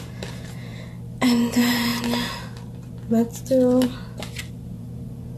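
A woman's voice humming a few short held notes without words, about one and a half and three and a half seconds in. Faint clicks of paper and stickers being handled sit under a steady low background hum.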